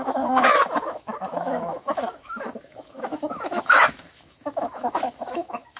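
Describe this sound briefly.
A flock of chickens and roosters clucking continuously as they feed. There are a couple of sharp knocks.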